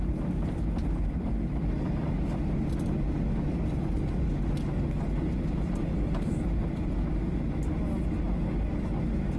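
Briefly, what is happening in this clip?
Cabin noise inside a Boeing 737-800 taxiing: a steady low rumble from its CFM56 jet engines and the roll along the taxiway, with a few faint clicks.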